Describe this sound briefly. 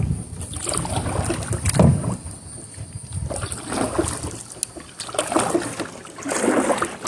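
Kayak paddle strokes.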